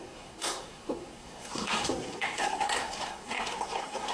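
A few sharp, irregular clicks and rustles of a cardboard box of dog treats being handled, as treats are taken out for a dog.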